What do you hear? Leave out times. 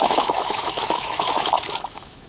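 Water gushing and splashing as a chicken is washed.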